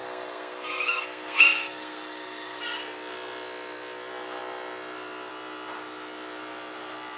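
Electric dog clippers running with a steady hum as they buzz off a puppy's body hair. About a second in, a couple of short, high squeaks stand out over the hum, the loudest sound here.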